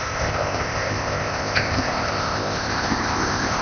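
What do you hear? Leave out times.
Tractor-driven tubewell running: water gushes from the outlet pipe into a channel in a steady rush. Under it is the even running of the tractor engine, which drives the well pump by a belt pulley.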